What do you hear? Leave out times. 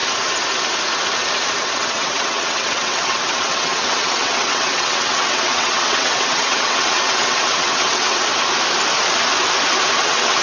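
Combine harvester running steadily as it cuts rice, a constant mechanical noise.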